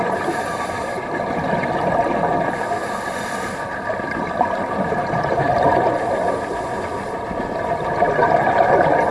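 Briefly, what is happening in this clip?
Scuba diver breathing through a regulator.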